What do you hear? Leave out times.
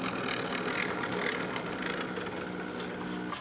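N scale model Shay locomotive running along the track: a steady electric motor hum with a light rattle of wheels on rail.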